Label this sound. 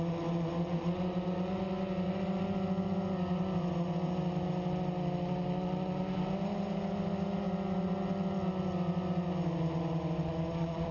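quadcopter drone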